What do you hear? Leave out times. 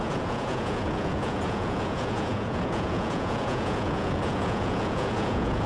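Loud, dense, harsh noise spread evenly from deep to high pitches, steady with no distinct events.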